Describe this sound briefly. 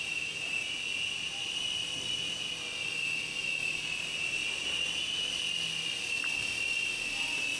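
Electric motor and rotors of a small toy 2-channel RC helicopter in flight: a steady high whine that wavers slightly in pitch.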